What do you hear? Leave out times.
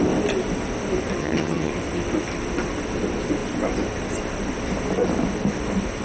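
Electric floor fan running steadily close to the microphone: an even low rumble with a few faint clicks.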